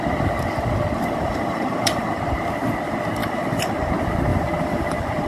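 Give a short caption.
Steady background hum and hiss with a faint high whine, broken by a few soft clicks.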